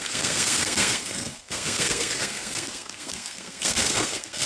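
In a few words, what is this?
plastic packaging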